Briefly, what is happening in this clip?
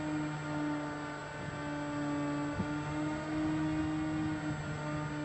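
Electric motor and propeller of a HobbyKing Bix3 RC plane, heard from a camera on the plane in flight.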